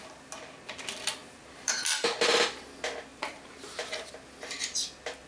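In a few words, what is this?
lock picks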